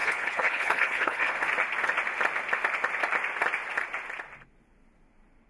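Audience applauding, a dense patter of many hands clapping, which cuts off suddenly about four and a half seconds in and leaves only quiet hall sound.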